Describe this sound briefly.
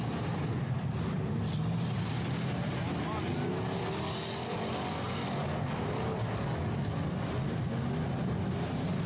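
Several demolition derby street stock car engines running and revving at once, rising and falling in pitch, with occasional bangs of cars colliding.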